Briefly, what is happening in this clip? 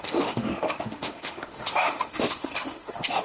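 Puffing, panting breaths through pursed lips, mixed with wet clicks and squelches as braised sheep's head meat is torn apart by hand in oily chili sauce.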